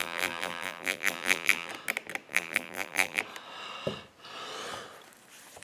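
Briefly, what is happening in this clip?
Small blade scraping wax residue off the surface of an oil painting on canvas.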